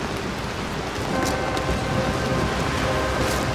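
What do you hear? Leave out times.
Steady heavy rain falling, with scattered faint taps of drops through it.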